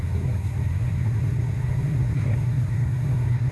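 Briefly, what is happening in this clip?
Diesel trains idling at a station platform.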